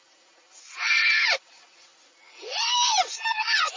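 A person screaming twice, a short scream about a second in and a longer one near the end whose pitch rises and then falls. The sound is played backwards.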